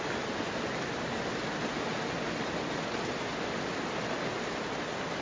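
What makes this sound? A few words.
rain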